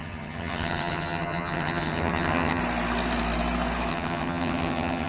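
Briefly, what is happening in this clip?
Diesel engine of an ACE backhoe loader, a Kirloskar diesel, running under load as the machine pushes and scrapes soil with its front bucket, its pitch rising and falling several times as the throttle changes.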